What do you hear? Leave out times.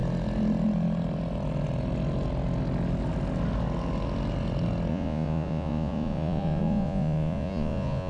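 Bumper boat's motor running at a steady speed, a continuous hum with no change in pitch.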